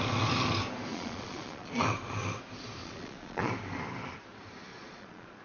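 A man snoring loudly through his open mouth: a long snore in the first second, then two shorter, louder snorts about two and three and a half seconds in, before the breathing quietens.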